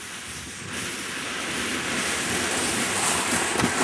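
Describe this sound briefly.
Kayak hull sliding down a snowy slope, a hissing scrape over the snow that grows louder as it approaches.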